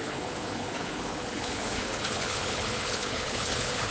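Spiced tomato-and-yoghurt masala sizzling steadily in a kadai on a gas burner, as the oil separates from the gravy.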